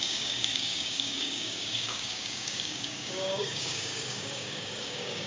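Pakoras frying in a pan of hot oil, sizzling steadily.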